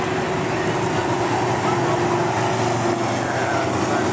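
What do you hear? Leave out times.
Superstreet race cars' engines running as the field passes on the track: a steady drone of several engines together.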